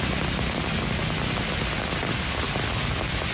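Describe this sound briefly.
Heavy rain falling steadily on trees, grass and a wet brick path, with many close drops ticking.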